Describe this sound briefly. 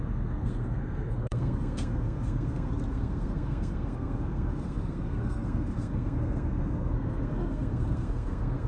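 Steady cabin noise of an Airbus A380 at cruise: an even rush of airflow and engine drone, heaviest in the low range.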